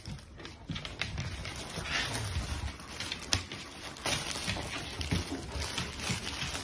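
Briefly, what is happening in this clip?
Fabric cat tunnel rustling in irregular bursts as a dog pushes its nose into it and a cat moves inside.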